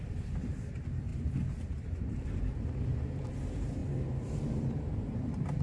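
Car engine and tyre noise heard from inside the cabin while driving: a steady low rumble.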